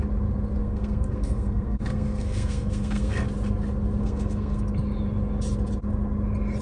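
Steady low hum of a running car heard inside its cabin, with one constant low tone, and faint chewing and small clicks of someone eating.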